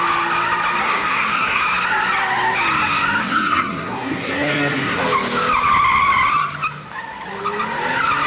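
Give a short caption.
A drifting car's tyres squealing in a long, continuous screech as it slides and spins, with the engine's wavering pitch underneath.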